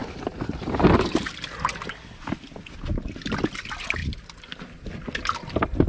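Wet fish weigh-in bag being handled, with water sloshing and dripping and irregular knocks.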